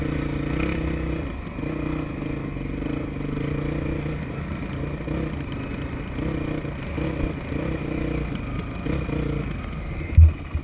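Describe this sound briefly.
Dirt bike engine running at a low, fairly steady speed, picked up by a helmet-mounted camera on the bike.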